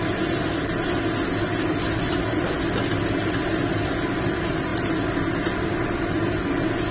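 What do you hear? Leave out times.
A steady mechanical hum like a running motor, unchanging throughout.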